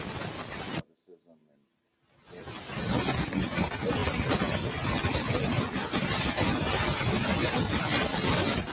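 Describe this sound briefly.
A steady, loud hiss of static on the live audio feed with a man's voice buried under it.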